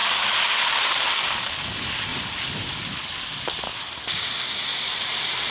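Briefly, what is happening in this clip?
Nissan Juke driving across a wet skid pad, its tyres swishing and hissing through standing water and spray. The hiss swells and eases several times as the car passes.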